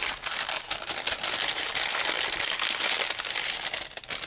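Paper packaging crinkling and rustling as it is handled and opened, a dense run of small crackles throughout. A striped paper bag is among the packaging.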